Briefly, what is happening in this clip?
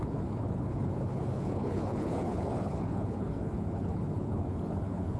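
Steady low rumble and wash of the cruise ship Asuka II passing close by, with a faint machinery hum and wind on the microphone.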